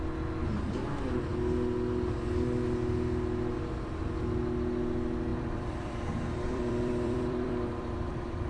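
Diesel heavy-equipment engines running steadily at working speed while a wheel loader slowly raises a tilt ramp carrying a skid steer. The engine pitch dips and recovers about half a second in.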